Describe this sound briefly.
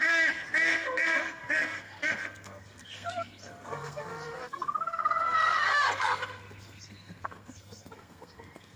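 Farmyard fowl calling: several bouts of loud, rapid, repeated harsh calls, with quieter gaps between the bouts.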